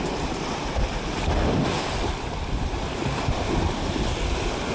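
Sea waves surging and splashing over a concrete pier landing and around its pilings, with wind rumbling on the microphone. A louder wash comes about one and a half seconds in.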